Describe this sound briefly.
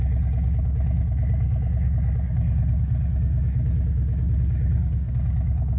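Harley-Davidson touring motorcycle's Milwaukee-Eight V-twin engine idling steadily.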